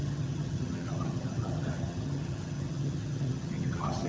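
Steady low hum of a large hall, with faint murmured voices about a second in.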